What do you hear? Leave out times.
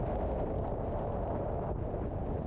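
Hurricane winds in a dying eyewall blowing hard across the camera's microphone with rain: a loud, steady rush of wind noise, heaviest in the low range, with no letup.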